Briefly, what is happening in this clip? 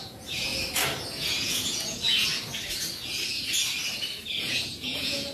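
A flock of Java sparrows and cockatiels chirping steadily, with wings flapping as birds come down to the floor to feed.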